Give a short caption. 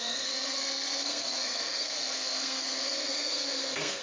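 RC helicopter's motor and rotor whining steadily, the pitch wavering a little as the rotor speeds up and slows.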